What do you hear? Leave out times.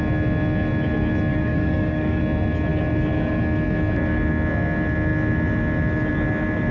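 Airliner cabin noise at a window seat.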